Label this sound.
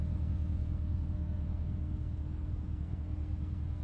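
car engine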